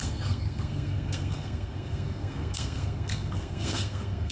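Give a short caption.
Crisp wax apple being bitten and chewed: sharp crunching clicks, about nine of them at irregular intervals, over a low steady hum.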